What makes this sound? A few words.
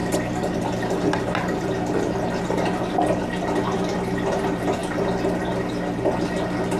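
hum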